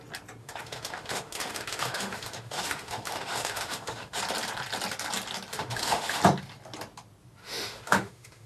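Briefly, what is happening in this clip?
Irregular clicking, tapping and clattering of metal hand tools and faucet parts being handled at a tub-and-shower valve's stems, with a few louder knocks.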